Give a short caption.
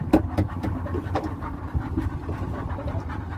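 Small fishing boat's engine running steadily.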